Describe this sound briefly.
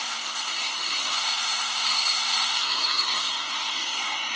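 Corded circular saw cutting through wooden pallet slats, its motor running with a steady high whine under load.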